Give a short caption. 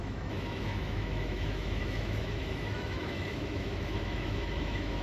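Steady low hum and rumble with a faint thin whine, the running noise of glass-door freezer display cases.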